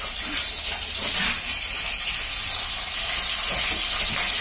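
Steady hiss of background noise that grows a little louder partway through, with a few faint, short soft sounds.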